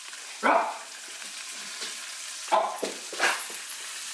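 Coated crappie fillets frying in hot vegetable oil, with a steady sizzle. Three short, loud vocal barks cut through it, one about a second in and two close together near the end.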